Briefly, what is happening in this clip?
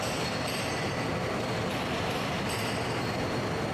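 Bhagwati automatic line polishing machine running, its polishing heads working a granite slab with a loud, steady mechanical noise.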